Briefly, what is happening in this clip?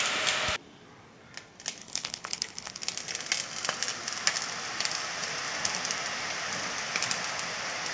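Besan sev dough deep-frying in hot oil in a wok: a steady, even sizzle.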